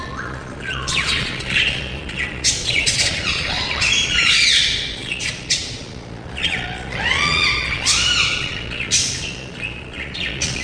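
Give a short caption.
Caged green ring-necked parakeet calling.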